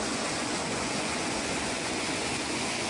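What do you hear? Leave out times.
Small waterfall falling into a rock pool: a steady, unbroken rush of water.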